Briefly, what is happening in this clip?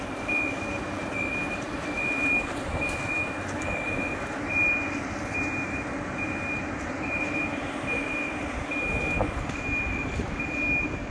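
Motion warning beeper of a mobile boat hoist (travel lift) as it drives along carrying a yacht.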